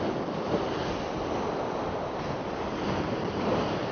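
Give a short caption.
Sea swell surging and breaking on rocks, with steady wind noise on the microphone.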